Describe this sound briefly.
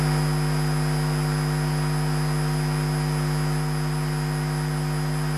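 Steady electrical hum from an idle sound system: a low buzz with several steady overtones.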